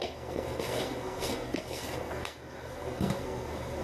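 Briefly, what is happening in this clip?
A handful of light clinks and taps of kitchen utensils against metal and crockery.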